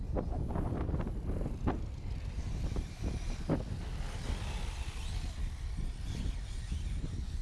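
Wind rumbling on the microphone, with a few short sharp knocks in the first half and a faint high whine from the electric RC trucks' motors later on.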